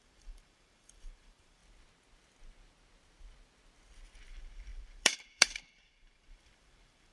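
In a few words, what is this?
shotgun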